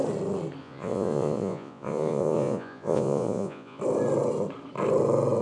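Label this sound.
dog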